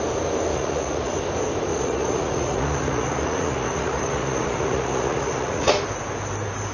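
Steady outdoor background hum and hiss with a constant high-pitched whine over it, and one sharp click about five and a half seconds in.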